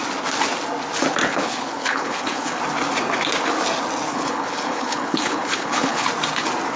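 A microfiber cloth rubbing and wiping the plastic blades of a desk fan, with irregular light clicks and knocks as the blades are turned by hand on the hub.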